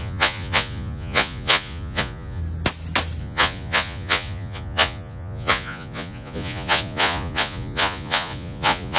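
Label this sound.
tool strikes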